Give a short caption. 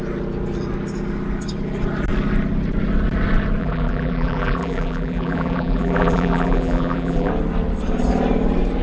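North American Harvard IV's Pratt & Whitney R-1340 Wasp nine-cylinder radial engine and propeller in flight during an aerobatic display. The engine note is loud and continuous, sweeping up and down in pitch as the plane passes and manoeuvres.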